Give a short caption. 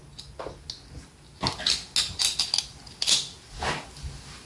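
Stainless-steel garlic press crushing garlic cloves: scattered metallic clicks and snaps of the hinged handles.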